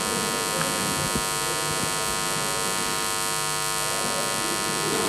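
Steady electrical buzz with many overtones, the hum of the microphone and sound-system line.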